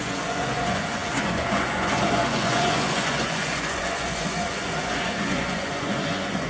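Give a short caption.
Model train running on its track.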